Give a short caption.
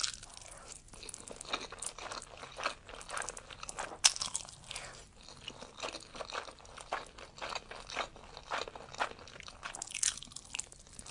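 Eating saucy instant noodles: slurping strands into the mouth and chewing, with many irregular wet, smacking clicks.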